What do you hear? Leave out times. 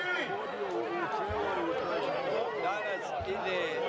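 A group of men shouting and cheering together, many voices overlapping without a break.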